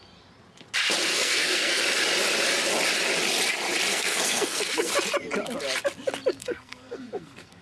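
Longboard wheels and a slide glove sliding across asphalt in a toeside slide close by. A loud hiss starts suddenly about half a second in and lasts some four seconds, then breaks into short scrapes and squeaks as the slide ends.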